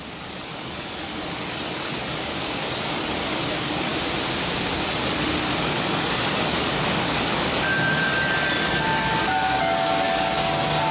Soundscapes > Nature
A deck recording of a thunderstorm that passed my neck of the woods. Audio begins with the sounds of wind and my deck's windchimes. Soon wind driven rain comes in with some moderate thunder rumbles. The rain eventually tapers off. NOTE: This recording is as-is. No edits. There are some "oddball" sounds here & there. A distant train horn can be heard near the beginning. Some people can be heard in a nearby athletic field along with some distant sounds of trucks on a highway. A landscaper's leaf blower can also be heard before the heavy rain kicks in. Near the end distant volunteer firefighter sirens can be head going off and a commercial jet flies by. Recorded with my usual Zoom H6 Essential recorder. Sound edited in AVS audio software.